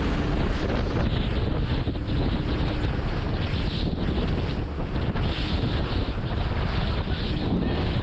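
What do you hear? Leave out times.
Blue Wave 2800 Makaira center-console boat with twin 300 outboards running at speed through choppy open sea. Heavy wind buffets the microphone over the rush of spray and waves along the hull, with a steady engine hum through the first two-thirds.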